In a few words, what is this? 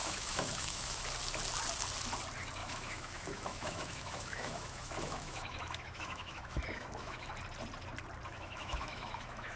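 insect chorus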